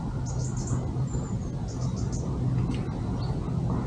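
Lakeside outdoor ambience: a steady low hum with faint, high-pitched chirps coming in quick little clusters every second or so.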